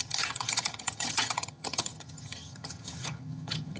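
Packaging crinkling and rustling as items are handled. The crinkling is dense for about two seconds, with one sharp crackle near the middle, then thins to a few scattered crackles.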